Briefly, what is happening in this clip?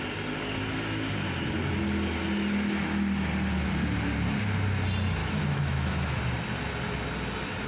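Electric motors and hydraulic pump of RC construction models working, whining up and down in short spells.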